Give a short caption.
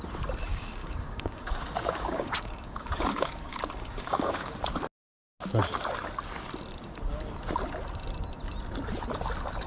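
Spinning reel being cranked on a lure retrieve, its gears whirring and clicking, over a steady low rumble.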